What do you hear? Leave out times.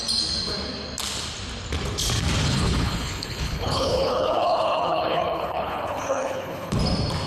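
Basketball bouncing and thudding on a hardwood gym floor during a game, with repeated sharp impacts, amid players' voices and the echo of a large sports hall.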